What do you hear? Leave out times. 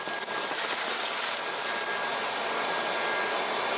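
Electric hot-air popcorn popper running, its fan blowing steadily.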